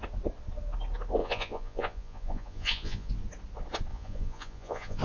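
Close-miked chewing and wet mouth smacks of a person eating soft cake, with irregular short clicks of varied loudness.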